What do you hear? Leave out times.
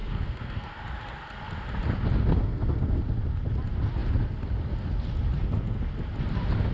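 Wind buffeting a camera microphone on a moving bicycle at about 22 mph, a loud, rough low rumble.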